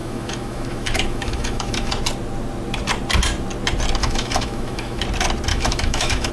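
Typing on a computer keyboard: faint, unevenly spaced keystrokes as a line of code is entered.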